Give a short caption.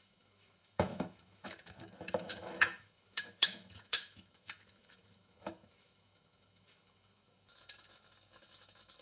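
Glassware and dishes being handled.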